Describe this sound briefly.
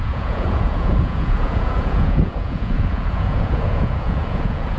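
Car rolling slowly across a wooden covered bridge's plank deck: a steady low rumble with wind noise buffeting the outside-mounted camera's microphone.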